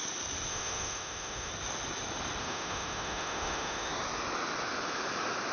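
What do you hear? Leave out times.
Oxy-fuel cutting torch lit and burning with a loud, steady hiss.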